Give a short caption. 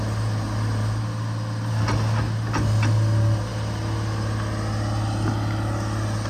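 Case 125B excavator's diesel engine running under load with a steady drone, and a whine that bends up and down in pitch as the boom and bucket move. A few sharp knocks come from the bucket working stumps and dirt.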